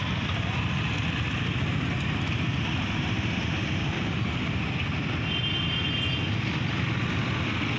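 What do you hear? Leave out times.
Crowd of people talking and calling out over motorcycle engines idling and passing, a steady street din.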